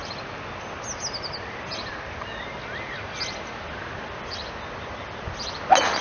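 A single sharp click of a golf club striking a teed ball, just after five and a half seconds in. Small birds chirp faintly in the background throughout.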